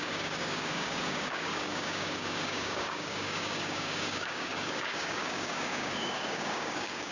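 Sawmill line machinery running steadily, with a few sharp knocks as pine boards ride over a powered spiral-roller conveyor.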